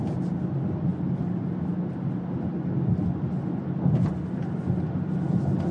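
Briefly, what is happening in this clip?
Car cabin noise while driving: a steady low engine hum with road and tyre noise.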